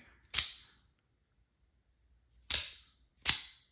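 Heretic Knives Cleric II out-the-front automatic knife firing and retracting its spring-driven double-edged blade: three sharp metallic snaps, the first about half a second in and the last two under a second apart near the end.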